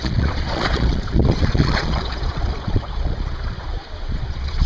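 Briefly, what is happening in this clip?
Kayak paddling on a river: water splashing and dripping in irregular strokes, over a low rumble of wind buffeting the microphone.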